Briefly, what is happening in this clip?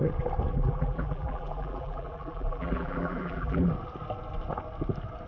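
Underwater sound of a freediving spearfisher descending: a steady rush of water against the camera.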